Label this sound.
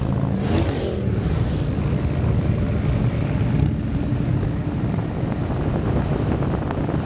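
police siren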